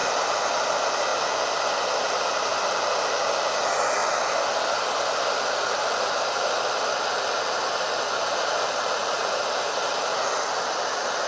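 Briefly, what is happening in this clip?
Hair dryer running steadily on low with the heat off, blowing air over wet acrylic paint; its sound shifts slightly a few times as it is moved.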